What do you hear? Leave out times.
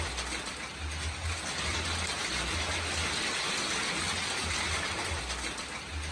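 Heavy rain falling as a steady hiss, with wind rumbling on the microphone.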